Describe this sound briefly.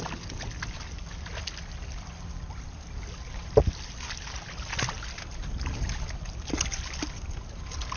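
Wind rumbling on the microphone.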